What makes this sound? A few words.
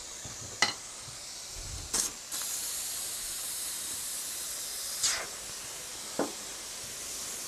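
pressure cooker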